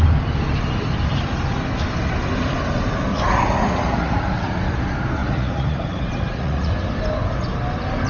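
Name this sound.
motorcycle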